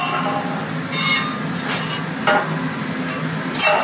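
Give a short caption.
A steel rule and a steel scriber clinking and scraping on steel plates while the weld axis is marked out: irregular light knocks and short scratches, over a steady low hum.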